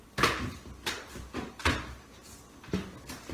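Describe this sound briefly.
Plastic bottles and other items being packed into a cardboard box.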